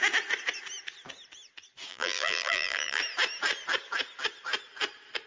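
Rapid, high-pitched laughter, a quick series of 'ha' pulses. One run trails off about one and a half seconds in, then a louder, longer run starts a moment later and fades toward the end.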